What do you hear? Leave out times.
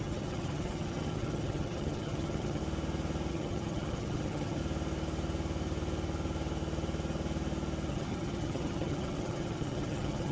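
Kawasaki FH500V V-twin engine on a riding mower running steadily on one cylinder. The right cylinder isn't firing, so the left one is doing all the work, a sign of no spark on that side: typically an ignition coil or plug wire chewed by mice.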